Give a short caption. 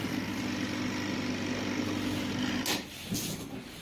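Twin-tub washing machine's freshly replaced wash motor on its test run, the pulsator churning water in the tub.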